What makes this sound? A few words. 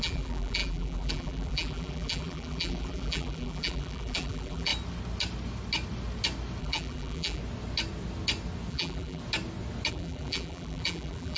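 ticking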